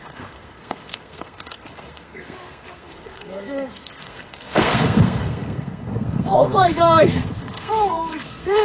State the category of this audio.
Sound effects > Natural elements and explosions